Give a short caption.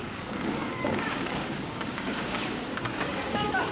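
Ice hockey game in play: skate blades scraping the ice and sticks striking the puck and each other in a steady stream of short scrapes and clacks, mixed with indistinct shouts from players and onlookers.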